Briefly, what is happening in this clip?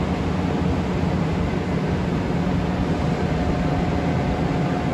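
Grow-room ventilation fans running: a steady whoosh of moving air with a low hum and a faint high whine over it.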